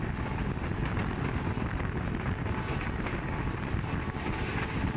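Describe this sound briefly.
Passenger train running at high speed, heard from an open coach doorway: a loud, steady rumble of wheels on the rails mixed with wind on the microphone.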